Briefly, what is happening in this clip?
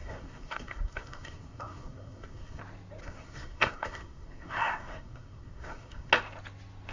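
Pages of a paper booklet being turned and pressed flat on a wooden table: an irregular run of short paper rustles and flicks over a low steady hum.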